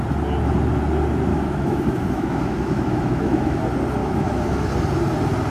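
Steady low rumble of motor vehicle engines, without any sharp knocks or revving.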